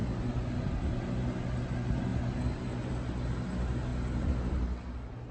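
Samsung 1/6 HP reciprocating refrigeration compressor (R-12) running with a steady low hum, a sign that the refrigeration system is working, over the air rush of a box fan. The hum drops away about four and a half seconds in, and a single click follows.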